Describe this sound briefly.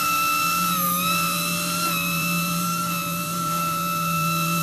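Micro electric RC helicopter (cHP-120B) in flight: a steady high whine from its motor and gears over a lower rotor hum.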